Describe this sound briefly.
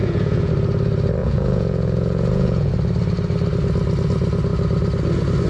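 Several sport motorcycles idling and revving close by, their engine pitch rising and falling with repeated blips of the throttle.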